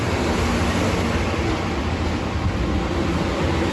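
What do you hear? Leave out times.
Amtrak Superliner bi-level passenger cars rolling slowly past on departure: a steady low rumble of wheels on rail.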